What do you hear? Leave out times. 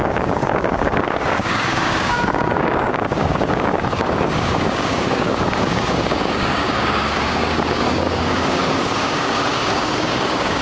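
Motorcycle engine running as the bike rides through city traffic, its pitch rising and falling, under a steady rush of wind and road noise.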